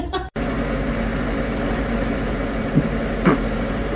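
Steady low hum of room noise, with two brief faint sounds about three seconds in.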